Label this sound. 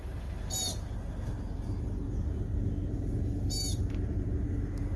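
pika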